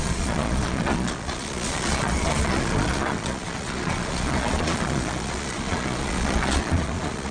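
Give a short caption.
Industrial plywood sanding machine running with a steady low rumble as meranti plywood sheets feed through it, with irregular knocks and clatter.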